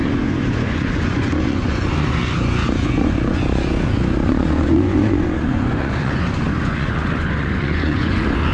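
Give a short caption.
Dirt bike engine revving up and down under hard riding, its pitch climbing and dropping again and again as the throttle is opened and rolled off.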